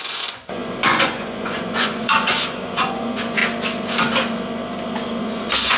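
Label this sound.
welder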